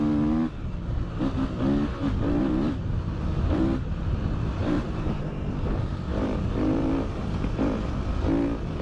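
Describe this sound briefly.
Dirt bike engine under the rider's throttle.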